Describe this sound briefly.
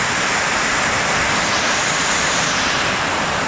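Heavy rain falling, a steady, even hiss.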